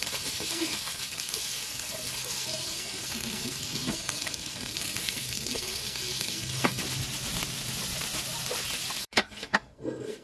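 Small fish fillets sizzling as they fry in an aluminium wok, with occasional clicks of metal tongs turning them. The sizzle cuts off about eight and a half seconds in, followed by a few clinks of bowls and spoons being taken from a dish rack.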